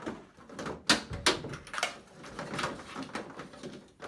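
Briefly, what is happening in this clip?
A plastic 50-gallon water tank being loaded into an empty cargo van: irregular thuds, knocks and scraping as it is set down and shifted across the van floor, echoing in the hollow van body.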